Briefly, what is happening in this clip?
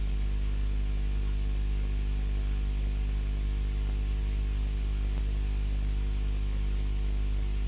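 Steady electrical hum and hiss: a low buzz of several steady tones with a constant hiss above it, unchanging throughout, with no other sound on top.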